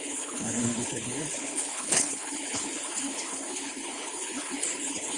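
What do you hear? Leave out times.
Shallow stream running steadily over rocks, a constant rushing of water.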